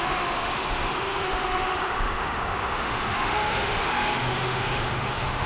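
Parrot Bebop quadcopter's propellers buzzing steadily in flight, a constant whine made of several held tones; the pitch shifts slightly about four seconds in.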